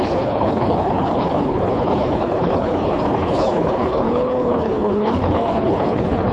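Escalator running: a loud, steady mechanical noise from the moving steps and drive.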